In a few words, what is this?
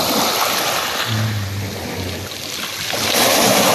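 sea waves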